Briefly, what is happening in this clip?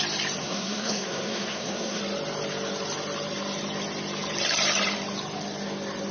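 Water from a homemade bell-shaped fountain nozzle splashing onto the pond surface, surging louder several times as the spray changes shape. Under it runs the steady hum of the 775 motor pump.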